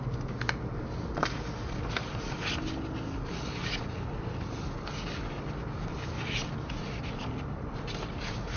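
Paper sheets and plastic sticker packets rustling and rubbing as they are handled and shuffled, with frequent short crinkles, over a steady low background hum.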